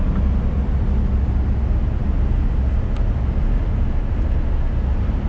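Steady in-cab noise of a Scania S500 truck driving at highway speed on a snowy road: a low engine and tyre drone with an even rush of road and wind noise.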